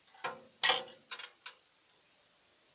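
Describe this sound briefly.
Scattered light clicks and knocks in small clusters.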